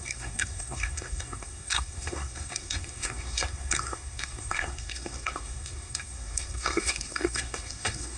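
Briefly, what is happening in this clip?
A person eating a ripe banana close to the microphone: soft chewing with many small wet mouth clicks and smacks.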